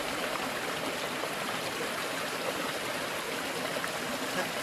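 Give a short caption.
Small stream running steadily over a riffle and small waterfall, an even hiss of water.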